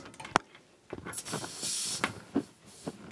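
LockNFlate air chuck being twisted on a bike tyre's Schrader valve: a couple of sharp metal clicks, then a hiss of air leaking past the chuck's seal for about a second, then a few more faint clicks.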